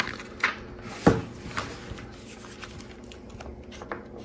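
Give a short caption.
Plastic Lego Technic parts being handled.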